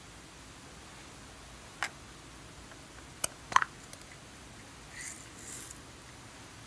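A few sharp clicks of small plastic caps and lids, the loudest as a glitter pot's lid snaps open a little under three and a half seconds in. About a second later comes a soft hissy rattle of sequin glitter being tipped out onto slime.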